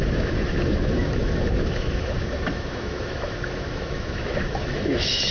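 Wind rumbling on an open-air microphone, strongest at first and easing off, with a few faint small ticks. About five seconds in there is a short rustle as a gloved hand reaches for the fishing rod.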